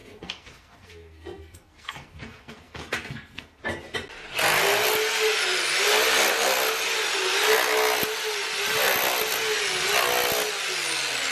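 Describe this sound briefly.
Electric rotary hammer with a chisel bit chipping old tiles and plaster off a masonry wall: a loud, steady motor with the chisel rattling against the wall.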